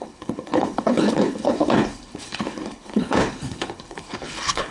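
Irregular clicks and knocks of hands working the spring clips off a Honda Civic's plastic air filter housing and handling its lid.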